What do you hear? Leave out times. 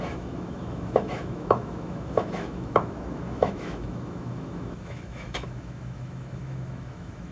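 Chef's knife slicing raw beef on a wooden cutting board, the blade tapping the board.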